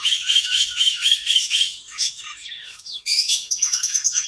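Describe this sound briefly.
A mixed flock of small aviary birds chirping and calling together: a near-continuous chatter of high chirps, squawks and trills, with brief lulls.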